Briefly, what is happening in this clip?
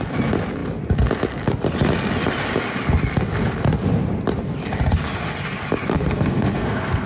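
Aerial firework display: shells bursting in a rapid, continuous run of sharp bangs over a steady din.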